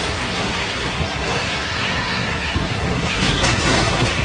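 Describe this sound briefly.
Covered hopper cars of a freight grain train rolling past, a steady rumble of steel wheels on the rails.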